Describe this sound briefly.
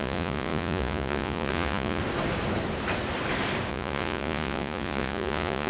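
Freight train of auto-rack cars rolling slowly past at about 10 mph, a steady rumble of wheels on rail broken by irregular sharp clicks as wheels cross joints in the track.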